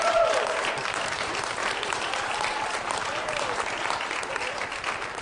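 Audience applauding: many hands clapping steadily, with a few faint voices mixed in.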